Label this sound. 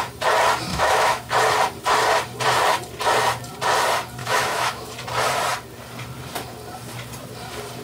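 hairbrush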